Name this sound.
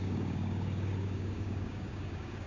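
truck engine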